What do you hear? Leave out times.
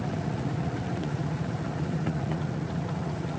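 Diesel-hydraulic miniature railway locomotive's engine running steadily under way, a constant low drone, with the noise of the train's wheels running on the rails.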